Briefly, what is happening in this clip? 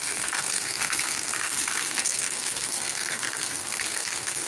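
Steady rain falling on wet concrete pavement, with a stream of water pouring from a wall drain spout and splashing onto the ground.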